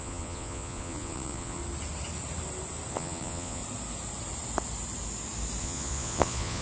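A cicada singing, one steady high-pitched drone. A few faint clicks sound over it, two of them a little louder near the end.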